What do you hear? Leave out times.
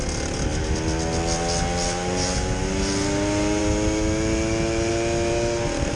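The small 50cc engine of an Uberscoot Evo 2x stand-up gas scooter running under way. Its pitch falls and climbs again several times as the throttle is eased and reopened.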